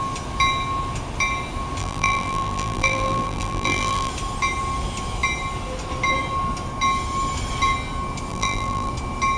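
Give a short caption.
Metra bilevel commuter coaches rolling past on the rails.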